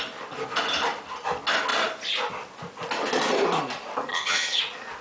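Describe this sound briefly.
Puppies playing and scuffling: a run of irregular taps, knocks and scrapes, with small dog noises mixed in.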